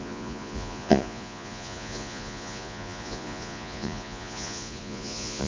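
Finely chopped onion sizzling in hot oil in a stainless steel pot, stirred with a spatula. A sharp knock about half a second in and a few lighter clicks later on.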